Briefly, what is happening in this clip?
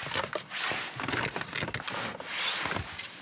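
Plastic food packaging crinkling and rustling in irregular bursts as groceries are handled and packed into woven seagrass baskets.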